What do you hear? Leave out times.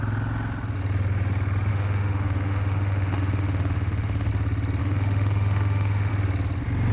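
ATV engine running steadily as the quad is ridden along a dirt trail, towing a loaded sled. The engine note shifts abruptly a few times.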